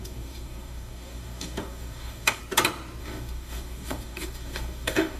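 Scattered light clicks and knocks from hands working at a Lavazza Espresso Point espresso machine's open front door and pod holder, over a steady low hum.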